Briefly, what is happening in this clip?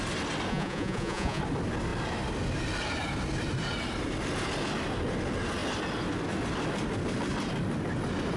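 Double-stack container train's well cars rolling past close by: a loud, steady rumble of steel wheels on rail with regular clickety-clack as the wheelsets cross rail joints.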